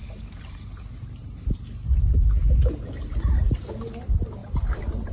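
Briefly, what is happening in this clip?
Wooden canoes being paddled.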